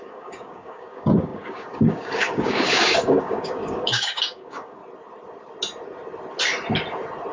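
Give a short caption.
Welding trolley frame being turned onto its side and handled on a tabletop.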